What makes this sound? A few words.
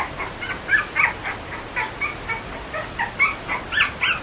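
puppy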